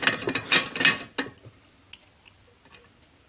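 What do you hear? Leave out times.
Sharp metallic clicks and clinks from handling the flyweight governor parts on a cast-iron engine flywheel.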